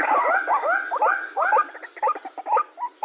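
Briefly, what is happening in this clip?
White-breasted waterhen calls.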